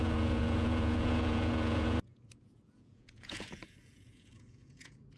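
Motorboat engine running at speed, with rushing water and wind noise over a steady engine drone; it cuts off suddenly about two seconds in. After that only a few faint knocks.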